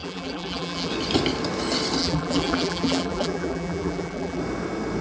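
Wire whisk stirring thick spaetzle batter of egg, flour and milk in a ceramic bowl: steady, continuous scraping and sloshing against the bowl.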